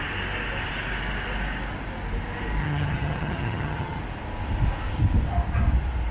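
Street traffic: a motor vehicle running close by. Its hiss eases off after a couple of seconds and its low rumble swells near the end.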